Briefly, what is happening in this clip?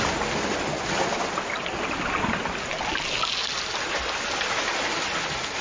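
Sea surf washing and breaking against a rocky shore: a continuous rush of water that swells and eases in repeated surges.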